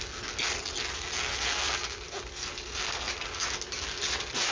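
Wrapping paper crinkling and tearing as a present is unwrapped, with a sharper rip near the end.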